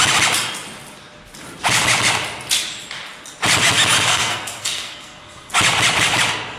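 Airsoft rifle firing four short bursts of rapid shots, about two seconds apart.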